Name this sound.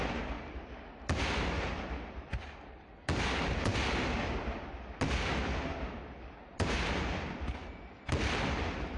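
fireworks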